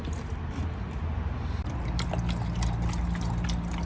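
Fuel additive trickling and splashing from a bottle down the filler neck into a semi truck's metal diesel tank, over a steady low rumble.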